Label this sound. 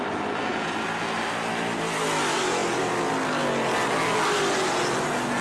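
race car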